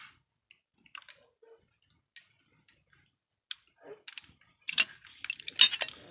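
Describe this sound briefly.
Rice batter for chakuli pitha being mixed by hand in a vessel: irregular wet sloshing and squelching, with scattered sharp clinks and jingles.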